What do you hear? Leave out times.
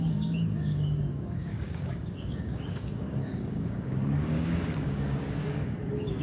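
A boat engine running steadily at low revs, with a few short bird chirps on top.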